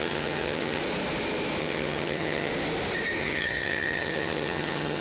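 Several go-kart engines running as karts drive around an indoor track hall, a steady, dense mechanical din, with a brief high squeal about three seconds in.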